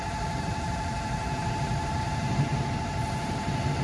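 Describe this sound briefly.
Korail stainless-steel commuter electric train passing close by, its wheels rumbling continuously over the rails.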